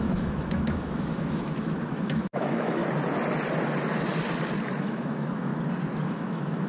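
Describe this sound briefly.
Open-air ambience on a sailboat's deck: a steady rush of wind and harbour water.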